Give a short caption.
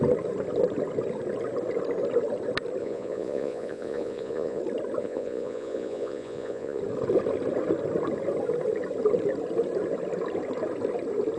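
Steady, muffled rushing and bubbling of water picked up underwater in a pool, with scuba divers breathing close to the camera.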